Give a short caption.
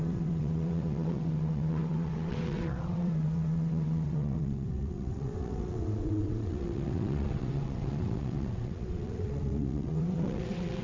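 Motors and propellers of a self-built FPV quadcopter, heard from its onboard camera: a steady whine whose pitch shifts with throttle, with several swells of rushing wind noise.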